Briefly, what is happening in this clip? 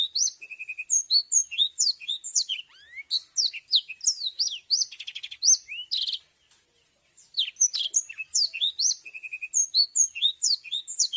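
Black-throated canary singing.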